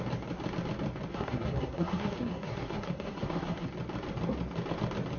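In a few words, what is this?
sewing machine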